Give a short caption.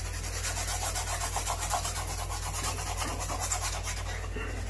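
2B graphite pencil scratching on sketchbook paper in quick back-and-forth strokes, laying down an even layer of shading.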